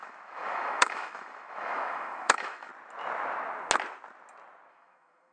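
Three gunshots at a steady pace, about one every second and a half, each a sharp crack, with a rushing noise between them that fades out near the end.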